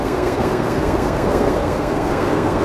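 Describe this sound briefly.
Whiteboard duster rubbing across a whiteboard, wiping off marker writing in an even, continuous scrubbing.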